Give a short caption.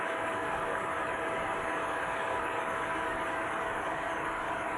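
Workshop machinery running steadily, a mechanical hum with a few steady whining tones.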